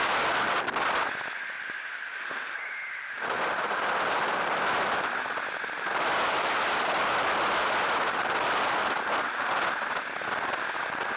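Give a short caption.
Loud rushing freefall wind buffeting the camera microphone, rising and falling in gusts.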